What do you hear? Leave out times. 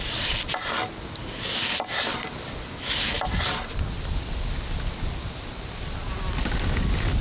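Kitchen knife slicing through a lemon and knocking on a wooden cutting board.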